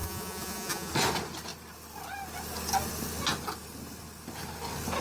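Komatsu PC200-7 excavator's diesel engine running steadily under load as the machine crawls up the ramp of a self-loader truck, with a hiss over it. There is one loud sharp knock about a second in and a few lighter knocks a couple of seconds later.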